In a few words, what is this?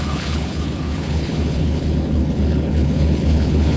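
ship engine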